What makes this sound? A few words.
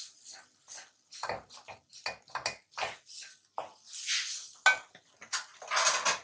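spatula in pan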